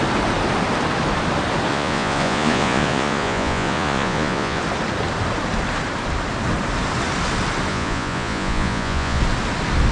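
Surf washing onto a rocky beach under a steady wind. About nine seconds in, gusts start buffeting the microphone with a low rumble.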